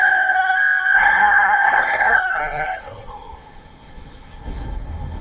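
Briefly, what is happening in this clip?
Chickens clucking, with many short calls.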